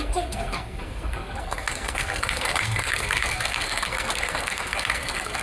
Liberty Square, Taipei - No Nuke
Antinuclear Civic Forum, Energy experts are well-known speech, Sony PCM D50 + Soundman OKM II